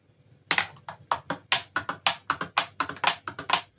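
A steel spoon stirring milk in a glass jug, clinking rapidly against the glass at about five or six knocks a second. It starts about a second in and stops just before the end.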